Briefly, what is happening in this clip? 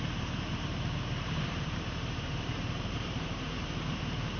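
Porsche 911 Carrera 4's flat-six engine idling steadily.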